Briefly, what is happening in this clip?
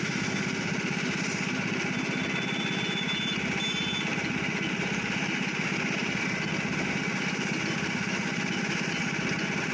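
Small air-cooled engine running steadily, driving a sugarcane juice machine's crushing rollers through belts and pulleys while cane is fed through.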